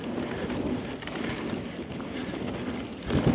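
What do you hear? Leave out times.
Mountain bike tyres rolling fast over a dusty dirt trail, a steady rough rumble with the bike rattling.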